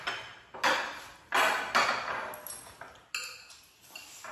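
Dishes and eating utensils clinking against bowls and plates: a string of sharp clinks, each ringing briefly and fading, the loudest about one and a half seconds in.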